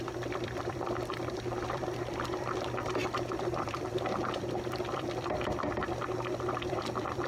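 Thick mung bean and coconut milk stew bubbling at a boil in an aluminium pot while a wooden spoon stirs it, a steady crackle of small pops. A few louder clicks come a little before six seconds in, over a steady low hum.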